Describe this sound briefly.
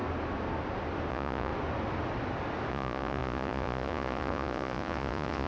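City street ambience: steady traffic noise with a dense background din, dotted with faint brief tones here and there.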